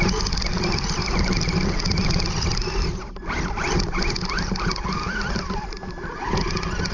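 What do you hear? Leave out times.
Traxxas 1/16 Summit RC truck driving through long grass: the electric motor and drivetrain whine, rising and falling in pitch as the throttle changes, under a constant loud rustling of grass brushing the truck and the onboard camera.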